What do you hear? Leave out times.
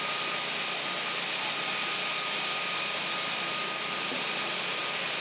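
Machinery running steadily at a fire scene, a constant mechanical rush with a high, steady whine over it.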